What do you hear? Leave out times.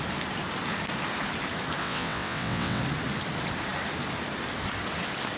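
Steady rain falling.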